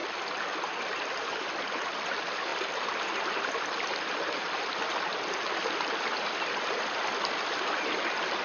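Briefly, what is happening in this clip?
Waterfall rushing steadily, an even hiss of falling and splashing water.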